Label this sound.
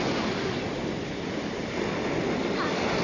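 ocean waves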